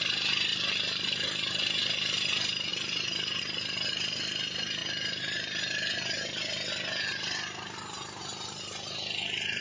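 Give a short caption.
Crawler-mounted pneumatic rock drill hammering into rock and ground, a continuous loud percussive clatter, with its Doosan portable air compressor running alongside.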